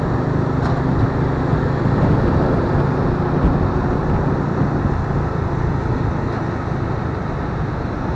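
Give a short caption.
A motorcycle engine running, with road and wind noise, while riding at low speed behind a pickup truck.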